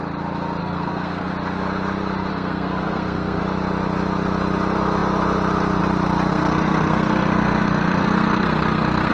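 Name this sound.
tiller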